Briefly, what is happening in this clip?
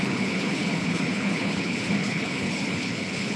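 Automatic car wash running: cloth strips and a spinning brush scrubbing against the car, with a steady machine hum, heard from inside the car's cabin. It grows slowly quieter.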